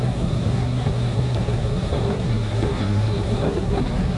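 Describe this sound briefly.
3DR Solo quadcopter's four electric motors and propellers humming steadily, picked up by the onboard camera.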